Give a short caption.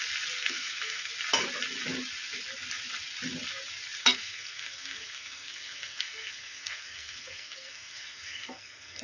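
Thin-cut potatoes sizzling in mustard oil in a heavy-bottomed kadhai, with a metal spatula scraping and knocking against the pan as they are stirred.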